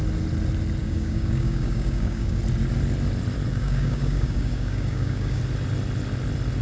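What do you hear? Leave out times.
Rotax 582 two-stroke engine of a Spectrum Beaver ultralight running throttled back on the landing approach, over heavy wind rumble on the strut-mounted microphone.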